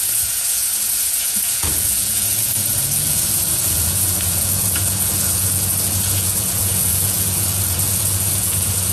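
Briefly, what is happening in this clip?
Onions, curry leaves and chilli sizzling in hot oil in a pot.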